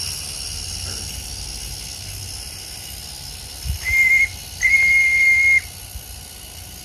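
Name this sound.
steam tram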